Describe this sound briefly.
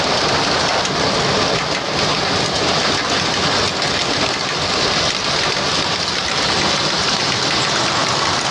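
O scale model trains rolling on 2-rail track: a steady, even rush of metal wheels on rail.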